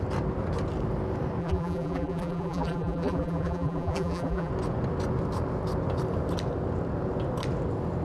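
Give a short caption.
Scissors cutting burlap over steel seat springs: a long run of small snips and rustles, over a steady hum of shop background noise.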